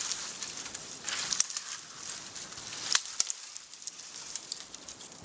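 A dead standing tree being pushed over by hand: dry wood cracking and snapping, with twigs and branches crackling as it scrapes through the neighbouring trees. One sharp crack stands out a little past two and a half seconds in.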